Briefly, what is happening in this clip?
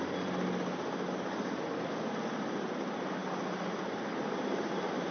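Large helicopter's rotor and turbines running loud and steady overhead while it hovers with a heavy slung load on a long line: a dense roar with a low hum under it.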